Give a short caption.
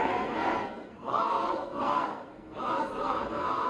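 A crowd of marching protesters chanting slogans in unison.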